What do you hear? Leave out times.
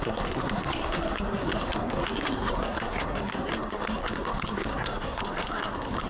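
Water trickling and babbling: a steady hiss with a dense run of small irregular clicks and drips.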